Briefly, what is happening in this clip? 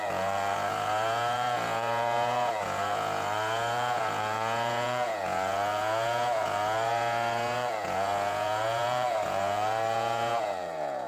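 Stihl MS 381 two-stroke chainsaw cutting a coconut palm trunk.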